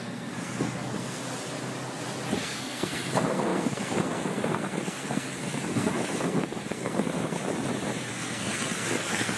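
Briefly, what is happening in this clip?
Wind buffeting the microphone and water rushing and splashing along a sailing trimaran's hulls.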